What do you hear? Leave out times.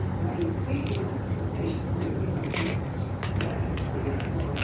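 A Pokémon trading card being torn by hand: a few short crackles and snaps of card stock.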